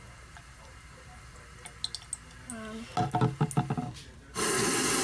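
A few sharp knocks, then about a second before the end a faucet is turned on and tap water runs in a steady stream into the sink.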